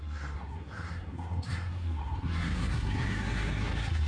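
Crows cawing over and over, short calls about two a second, above a steady low hum. Midway a louder rushing noise swells for about two seconds and ends in a sharp click.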